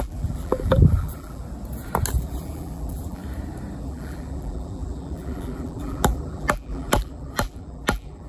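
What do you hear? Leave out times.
Sharp chopping knocks of a 440C steel fixed-blade knife biting into a green stick to cut a V-notch.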